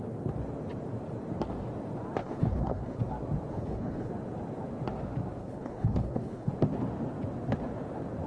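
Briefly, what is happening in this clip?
Badminton rackets striking the shuttlecock in a fast rally.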